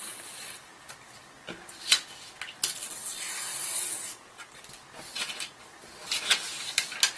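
Thin printed paper being torn along its edges by hand, in several short rips with crinkling in between: one near the start, a longer one in the middle and a quick run of small tears near the end.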